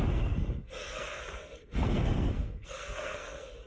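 A person breathing deeply in and out, about one breath a second, alternating louder and softer breaths close to the microphone.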